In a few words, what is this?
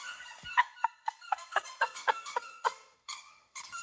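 dog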